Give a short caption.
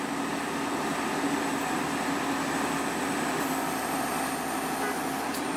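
Horizontal directional drilling rig's engine and hydraulics running steadily as the carriage pushes drill rod, with a thin high whine over the engine.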